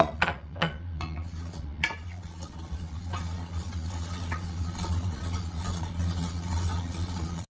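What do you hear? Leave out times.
Clinks and knocks of dishes against a stainless steel pot over a steady low hum.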